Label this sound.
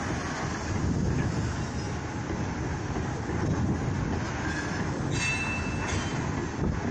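freight train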